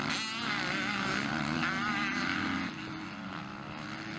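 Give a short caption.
Several motocross dirt bikes racing, their engines revving up and down again and again as the riders accelerate, shift and brake through the turns.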